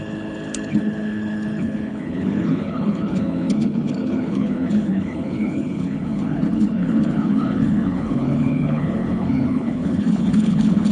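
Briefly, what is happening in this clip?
FDM 3D printer running, its stepper motors humming and whining as the print head traces round layers.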